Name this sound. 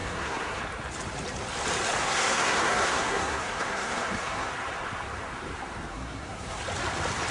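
ocean waves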